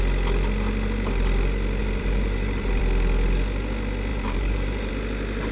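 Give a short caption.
Diesel engine of a Caterpillar 424B backhoe loader running steadily while the backhoe arm digs out bamboo roots. Three sharp knocks stand out.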